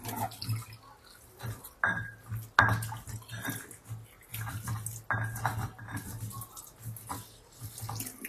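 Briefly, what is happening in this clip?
Stone pestle (ulekan) grinding and crushing fried chillies, garlic, tomato and shrimp paste into a wet tomato sambal in a stone mortar (cobek). It goes in repeated, irregular strokes of stone knocking and scraping on stone.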